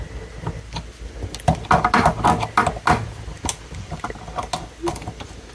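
Light clicks and taps of a Hermes 3000 typewriter's metal parts being handled during carriage reinstallation: a quick cluster of them a couple of seconds in, then a few fainter ticks.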